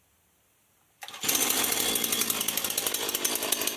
Sound effects > Other mechanisms, engines, machines
Worn-out two-stroke chainsaw starting, idling and free-revving. (LQ VERSION)
An old-ish two-stroke chainsaw starting, free-revving, idling, etc. The sound came out bad in my opinion, i did not realise the muffler was pointing at the microphone and so each combustion caused audio dropouts. I can not re-record the saw as while troubleshooting it after recording the connecting rod gave out. This is the UNPROCESSED, LQ version. There is also a processed version.
chainsaw, engine, idle, motor, rev, saw, start, two-cycle, two-stroke, twostroke